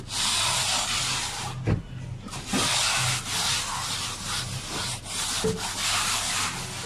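Plastering tool being worked across wet render on a block wall, rubbing and scraping in a few long strokes of a second or two each.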